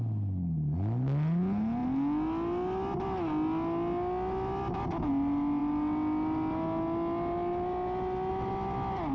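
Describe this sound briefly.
Nissan 370Z's 3.7-litre V6 heard at the tailpipe through an ISR exhaust with resonated test pipes, Y-pipe and single exit, while driving. It pulls up through the gears with three upshifts, each dropping the pitch.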